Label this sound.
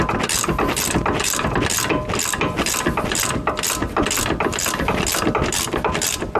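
ratchet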